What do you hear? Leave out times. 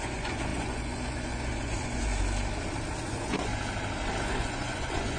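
Backhoe loader's diesel engine running steadily while digging and loading earth, with the low hum of a tractor engine nearby.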